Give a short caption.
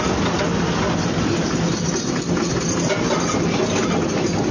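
Heavy diesel truck engine running steadily as the tractor-trailer, loaded with an excavator on a multi-axle lowboy, moves slowly over gravel.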